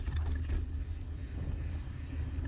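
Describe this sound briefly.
Mountain bike rolling down a dirt trail: a steady low rumble of tyres and bike, with scattered sharp clicks and rattles as it rides over roots and rocks.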